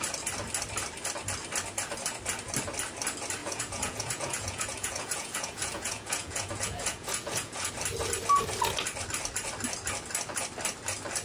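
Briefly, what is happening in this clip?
Fast, even ticking of a mechanical clock.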